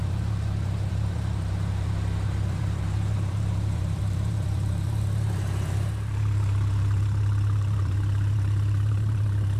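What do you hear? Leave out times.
TechArt Cayman GT Sport's 3.8-litre flat-six idling loudly through its TechArt exhaust with a steady, deep note.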